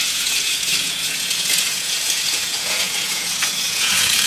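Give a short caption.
Battery-powered Trackmaster Thomas toy engine running on plastic track, its small motor and gears whirring and rattling with clicking.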